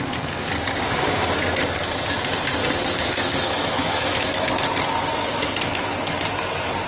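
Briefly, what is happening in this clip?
N gauge model train running past on its track: a steady small-motor hum and faint whine with many sharp clicks of the wheels over the rail joints.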